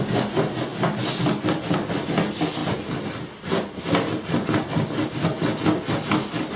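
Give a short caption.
Several basenjis play-wrestling, with continuous rasping play growls and scuffling.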